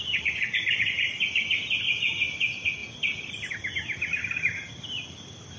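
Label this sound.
bird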